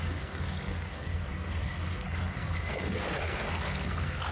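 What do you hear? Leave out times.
Water splashing and churning as the HuaF amphibious RC monster truck's paddle-tread wheels drive it through shallow salt water toward the shore. The splashing comes in several surges over a steady low rumble.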